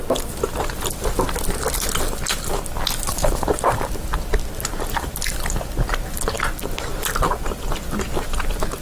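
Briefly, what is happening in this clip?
Close-miked biting and chewing on spicy braised beef feet: chewy, gelatinous meat gnawed off the bone, with many irregular sharp clicks and crunches.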